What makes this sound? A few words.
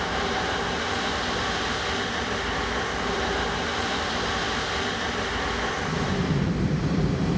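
jet engine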